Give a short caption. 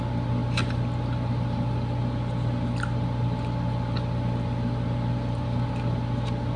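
A steady low machine hum, with scattered faint clicks and soft eating sounds from a plastic spoon scooping leche flan out of a plastic container and chewing.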